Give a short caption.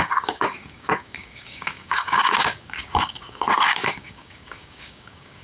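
Rustling, crinkling and light clicks of iPhone box accessories being handled: the plastic EarPods case, its paper tab and the charger set back into the cardboard tray of the box.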